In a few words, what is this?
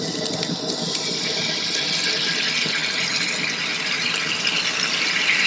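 frying pan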